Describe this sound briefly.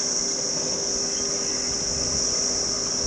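Steady high-pitched insect chorus, cricket-like, with a faint low hum underneath.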